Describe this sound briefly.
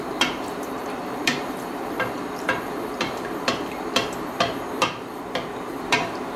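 Pot of rice, tomatoes and ginger in water cooking on the stove.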